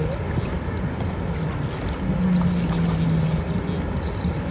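Outdoor seashore background of wind and water, with a low steady hum that swells for about a second in the middle and fades again.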